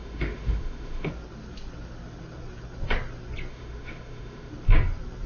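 A scattered series of knocks and thumps from the apartment upstairs, about one a second, heard through the ceiling. The loudest is a heavy thump about four and a half seconds in.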